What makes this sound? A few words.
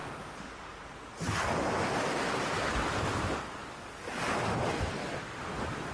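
ocean waves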